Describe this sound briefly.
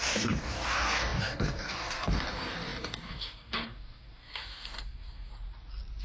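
Intermittent scraping with scattered light knocks and clicks of hand work.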